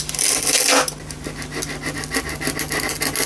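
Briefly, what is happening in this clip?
A butter knife prying the glued top off an old three-quarter violin: irregular clicks, scrapes and sharp cracks as the knife works along the seam and the glue joint between top and ribs gives way, with a few louder cracks spread through.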